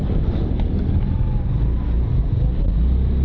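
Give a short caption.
Wind buffeting the microphone over road noise and the running engine of a Honda Click 150i scooter riding at low speed.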